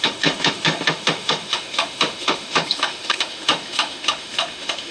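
Hot frying oil being scooped and splashed over a piece of griwech dough in a metal pot, making quick rhythmic taps, about four a second, that slow and stop near the end.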